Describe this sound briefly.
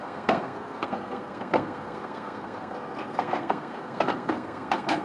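Irregular metal clicks and clanks as a truck tail lift's platform section is folded up by hand, over a faint steady hum.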